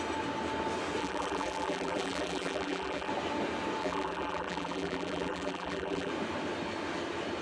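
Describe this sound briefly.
Coal hopper cars of a long freight train rolling past, with a steady rumble and clatter of wheels on rail.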